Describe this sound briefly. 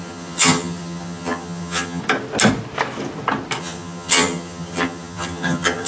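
Hi-Lift Handyman jack being worked by its lever.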